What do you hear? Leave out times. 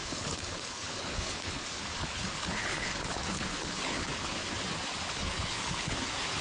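Steady rushing of a small woodland waterfall, slowly growing louder, with scattered footsteps crunching on dry leaves and twigs.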